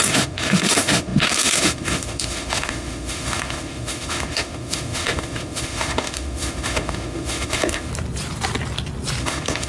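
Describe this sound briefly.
Hands squeezing and kneading soft slime, popping its air pockets: scattered small clicks.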